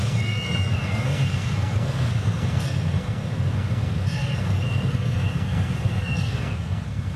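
Several race car engines running at low revs as the cars roll slowly onto the starting grid: a steady, dense low rumble. Short high-pitched squeals come over it twice, near the start and again about halfway through.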